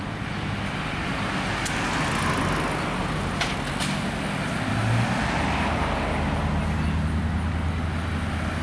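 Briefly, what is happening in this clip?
Road traffic passing on a busy parkway, cars swelling past one after another over a steady low engine hum.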